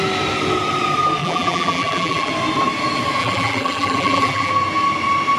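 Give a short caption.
Queensland Rail electric multiple-unit train passing along the platform: its motors whine.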